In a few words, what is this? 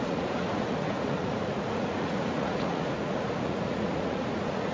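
rapids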